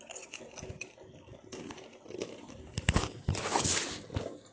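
Rustling and crinkling from a phone being handled over bedding, with scattered small clicks and crunches. A louder burst of rustling comes about three and a half seconds in.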